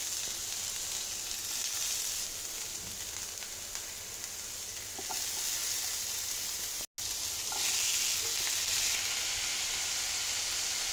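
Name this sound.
frying food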